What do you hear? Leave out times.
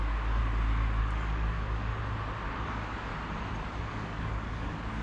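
Street traffic.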